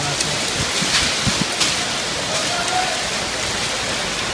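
Hailstorm coming down hard on market-stall awnings: a steady hiss of falling hail and rain, with a few sharper ticks of stones striking about a second in.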